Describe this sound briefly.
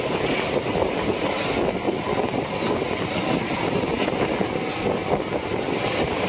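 Fishing boat's engine running steadily under a wash of wind and sea noise.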